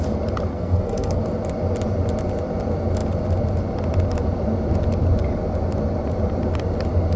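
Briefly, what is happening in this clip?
Steady low rumble of a car's engine and tyres heard from inside the cabin while driving on an asphalt road, with faint scattered ticks.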